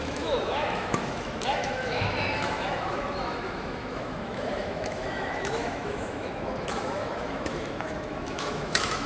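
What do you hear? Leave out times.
Badminton rally in a large hall: sharp racket-on-shuttlecock hits and sneakers squeaking on the court floor, over a steady murmur of voices.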